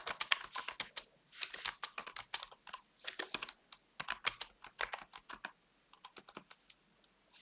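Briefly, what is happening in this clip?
Typing on a desktop computer keyboard: quick runs of keystrokes broken by short pauses.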